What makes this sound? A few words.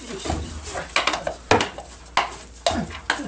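wooden sticks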